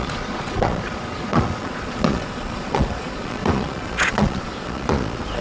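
Military boots marching on a dirt parade ground: sharp, evenly spaced footfalls, about three every two seconds.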